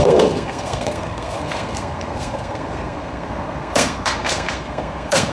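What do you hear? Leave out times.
Scattered knocks and thumps of a person jumping off a stack of tires and dive-rolling on a rubber gym mat.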